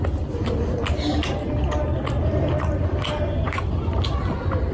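A person chewing a mouthful of chicken biryani, with small wet mouth clicks coming irregularly about twice a second over a low steady hum.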